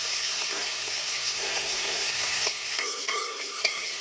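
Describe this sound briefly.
Sliced onions, shallots and green chillies sizzling steadily in hot coconut oil in a metal pot.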